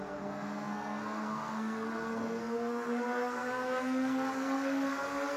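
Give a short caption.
A Turismo Carretera Dodge race car's engine accelerating under load on a rolling-road dynamometer, loud, its pitch climbing steadily and smoothly as the revs rise.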